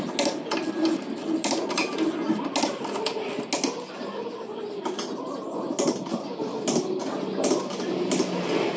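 A hand wrench clicks in sharp, irregular clicks as the wheel nuts are tightened, over a steady low workshop hum.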